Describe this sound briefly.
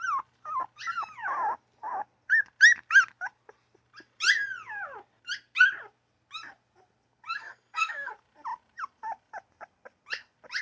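Newborn puppies 'talking' back and forth: a steady stream of short, high-pitched whines, squeaks and yips, several sliding down in pitch.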